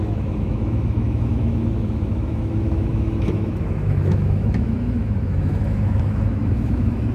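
Sonalika Sikandar DI 50 RX tractor's diesel engine running steadily under load as it pulls a fully loaded trailer of soil, with a few light clicks about halfway through.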